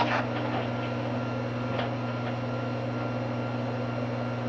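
Room tone of an interview-room recording: a steady low hum with light hiss, and one faint tick about two seconds in.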